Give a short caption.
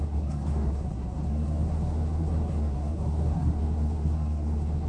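376-cubic-inch LSX V8 exhaust, through long-tube headers, a 3-inch Y-pipe and a Magnaflow muffler, idling steadily.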